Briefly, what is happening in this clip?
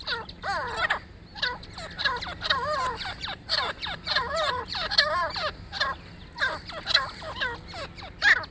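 Grey francolins calling. First comes a run of varied short chattering notes.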